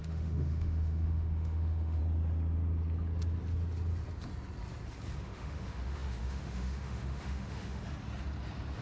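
The engine of a Vennekens Koral 40 sailboat running steadily under way, a low drone that eases off a little about four seconds in, with wind noise on the microphone.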